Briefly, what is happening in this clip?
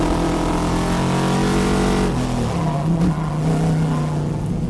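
Race car engine heard loud from inside the car under racing load, its pitch climbing as it accelerates and falling as it slows, over and over, with a steady hiss of wind and road noise.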